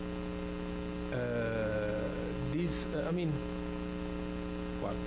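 Steady electrical mains hum. A man's drawn-out hesitation sound comes about one and a half seconds in, with a couple of short murmured syllables around three seconds.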